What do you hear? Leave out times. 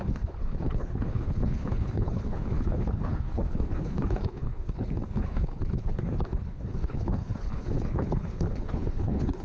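Wind buffeting the action camera's microphone over the steady rumble of a Specialized Diverge gravel bike's tyres on a rough, muddy dirt track, with frequent knocks and rattles from the bike jolting over bumps.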